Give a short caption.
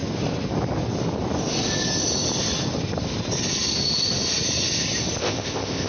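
A MEMU electric train running through a rail yard, heard from aboard.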